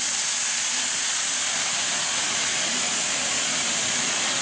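Loud, steady hiss of steam escaping from the Gresley A4 Pacific steam locomotive Bittern while it stands in steam.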